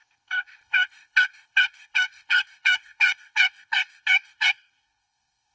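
Hen-turkey yelps run on a friction pot call with a wooden striker: a series of about a dozen evenly spaced yelps, just under three a second, lasting about four seconds. The calling is meant to strike a gobbler into gobbling.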